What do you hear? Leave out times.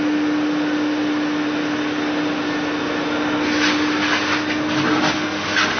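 Carpet extraction machine's vacuum motor running with a steady drone and hum while the cleaning wand is drawn over the carpet.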